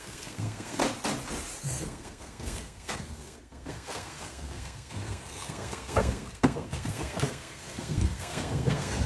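Furniture being handled: irregular knocks, bumps and rustling as the drawers and cabinet doors of a new white wooden dresser are moved and worked on.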